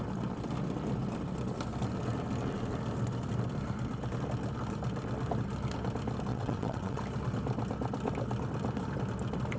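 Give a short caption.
Small boat's outboard motor idling steadily with a low, even hum.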